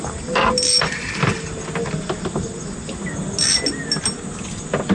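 Insects chirring in a steady high drone, broken by a few short knocks, the loudest near the end.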